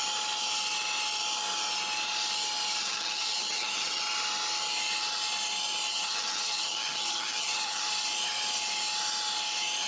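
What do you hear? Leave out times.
Handheld MAP gas blowtorch flame hissing steadily while it scorches the surface of a wooden bowl.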